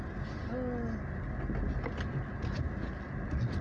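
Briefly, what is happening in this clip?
Car driving slowly, heard from inside the cabin: a steady low engine and tyre rumble with a few faint clicks.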